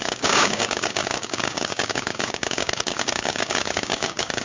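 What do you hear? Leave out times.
Supercharged nitro V8 funny car engines idling with a steady crackling rumble.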